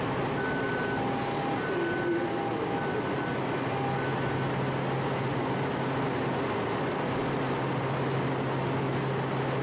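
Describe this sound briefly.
CAF Type-9 light rail train standing at a platform, its onboard equipment humming steadily.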